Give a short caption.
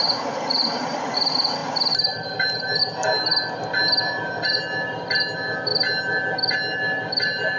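An Amtrak passenger train going by as a steady rushing noise.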